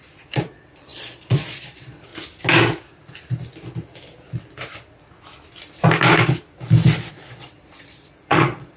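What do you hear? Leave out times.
A deck of Lenormand oracle cards being shuffled and drawn by hand.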